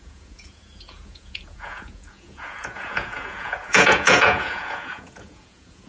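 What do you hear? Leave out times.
A spoon stirring cream into melted chocolate in a ceramic cup: soft wet scraping and clicks.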